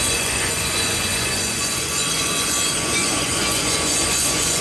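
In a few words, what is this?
lathe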